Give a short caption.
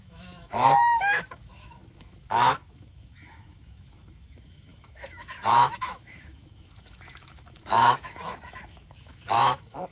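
Domestic geese honking: a long series of short, loud calls, often in quick pairs or overlapping from several birds, with brief gaps between.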